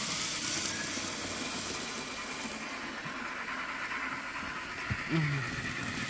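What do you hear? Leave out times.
Model Pennsylvania Railroad F-unit diesel train running along the layout track: a steady rattle and hum of its wheels and motor on the rails.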